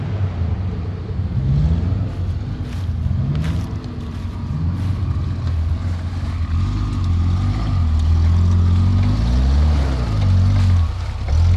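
Off-road vehicle's engine being revved, its pitch rising and falling several times as the throttle is worked, strongest about nine and a half seconds in.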